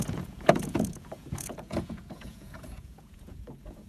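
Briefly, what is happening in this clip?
Knocks, clatter and rustling in a small fishing boat as the angler scrambles to grab a rod that a fish has hit hard enough to nearly pull it away.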